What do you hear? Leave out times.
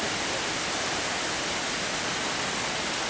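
Steady, even rushing of a large waterfall, Dudhsagar Falls, heard across a forested valley.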